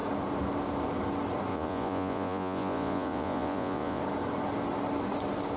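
Steady low hum and hiss of room noise, with a few faint clicks of small knife parts, a handle scale and a tiny metal standoff, handled between the fingers.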